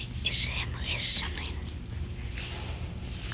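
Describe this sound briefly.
A person whispering in several short phrases with pauses between them, over a steady low hum.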